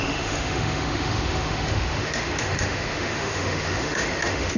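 Steady low room hum with two sets of three faint clicks, a little past the middle and again near the end.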